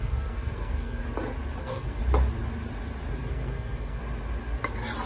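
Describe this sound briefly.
Spatula stirring thick creamy spaghetti sauce in a metal pan, scraping and knocking against the pan in a few separate strokes.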